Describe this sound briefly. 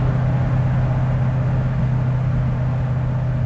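A Mini car driving, heard from inside its cabin: a steady low engine and road drone that slowly gets quieter.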